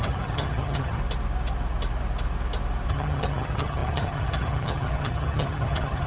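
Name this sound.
vehicle engine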